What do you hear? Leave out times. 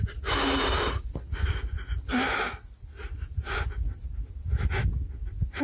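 A man breathing hard and panting.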